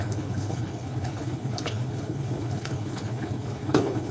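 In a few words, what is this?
cookware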